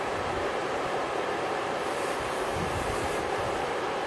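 Electric fan running steadily: an even, constant rush of air noise.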